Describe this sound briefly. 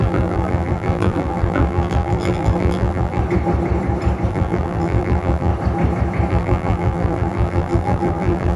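An engine running steadily at idle, with an even low throb.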